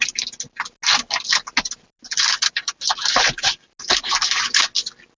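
Irregular quick clicks and rustles of craft supplies being handled and rummaged through, coming in clusters with short pauses.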